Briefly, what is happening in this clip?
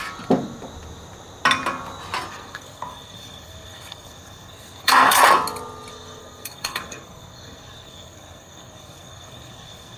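Scattered metallic clinks and clanks of a wrench working the screw of a puller as it draws an HVAC condenser fan blade off the motor shaft.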